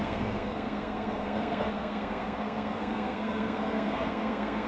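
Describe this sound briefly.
Inside a Hokuso 7300-series electric train car, above its Toyo GTO-thyristor inverter, running at speed: a steady hum and dense wheel-and-motor running noise.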